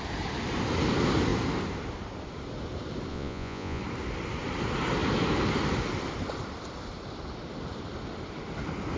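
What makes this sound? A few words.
ocean waves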